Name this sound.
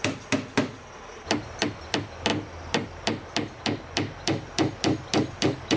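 hammer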